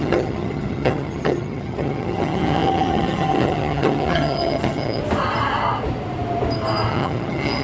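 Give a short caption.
Keio 8000 series electric train arriving at close range, its Hitachi GTO inverter whining in tones that fall slowly in pitch as the train brakes to a stop. The wheels click and rumble over the rail throughout.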